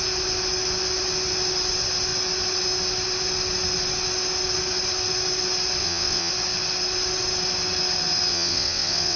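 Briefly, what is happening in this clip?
Cordless drill driving a 1/4-20 combination drill-tap bit into the steel Jeep frame.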